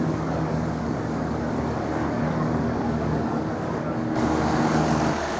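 Road traffic: a vehicle engine running with a steady low hum that stops near the end, over the continuous noise of other passing traffic.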